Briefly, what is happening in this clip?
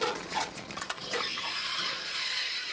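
Metalworking machine processing brass rod.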